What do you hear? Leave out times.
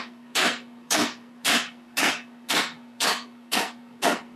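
Sheet-steel patch panel being hammer-formed over a wooden form.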